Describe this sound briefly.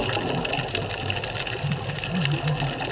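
Underwater sound of a scuba diver breathing through a regulator.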